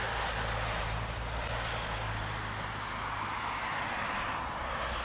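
A road vehicle passing nearby, a steady low rumble that slowly fades away.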